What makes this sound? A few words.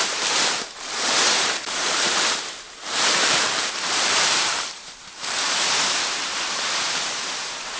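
dry leaves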